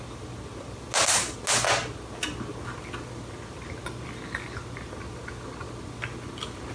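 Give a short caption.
A cat crunching dry treats: three short crackly bursts.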